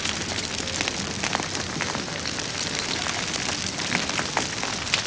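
Burning vegetation and a wooden pole crackling as a lava flow reaches them: a dense run of small irregular snaps over a steady rush of noise.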